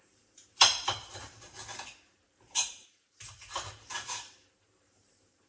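Kitchen utensils being handled in a search for a knife: a sharp knock, then several bouts of clattering and rattling that stop about four and a half seconds in.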